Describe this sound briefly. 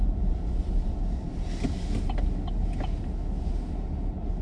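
Engine and road noise inside a moving vehicle's cabin: a steady low rumble with a few light clicks and rattles from the loose-fitting camera mount on the dash.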